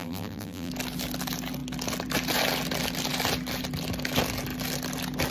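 Crinkling and rustling of squishy-toy packaging being handled and pulled open by hand, most busy a little past the middle.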